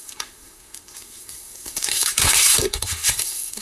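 A large hardback picture book being handled close to the microphone: faint rustling, then about halfway through a loud burst of rustling and knocks as it is lifted up and bumps, lasting under two seconds.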